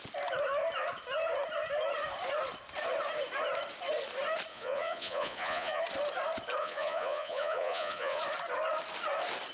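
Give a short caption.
Beagles barking on a rabbit's trail.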